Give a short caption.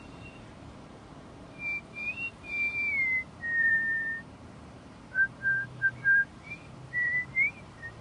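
A person whistling a slow tune, one clear note at a time, some held and some sliding between pitches, in short phrases. A low hum runs underneath.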